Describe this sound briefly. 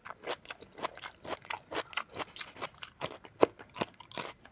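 Close-miked chewing and lip smacking of pork rib curry with rice eaten by hand.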